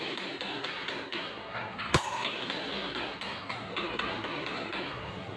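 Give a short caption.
Hammer tapping a chisel against a broken threaded stub lodged inside a wall water-supply fitting, chipping it out: a steady run of light metallic taps.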